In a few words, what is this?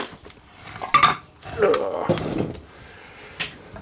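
spanner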